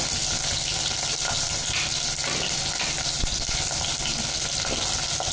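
Hot oil sizzling in a pressure cooker as stuffed small brinjals and potato pieces fry in it. A few knocks come as more potato pieces are dropped in, the loudest about three and a half seconds in.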